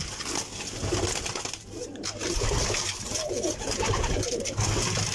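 Domestic pigeons cooing in a loft, in repeated low pulsing calls, with light rustling and knocking from handling near the shelves.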